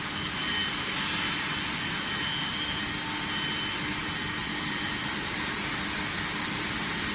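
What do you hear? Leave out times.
Steel-bar induction hardening and tempering line running: a steady, even rushing noise with a few thin steady whining tones over it.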